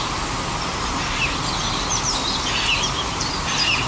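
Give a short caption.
Small birds chirping and singing in short, repeated trills and calls, over a steady background hiss.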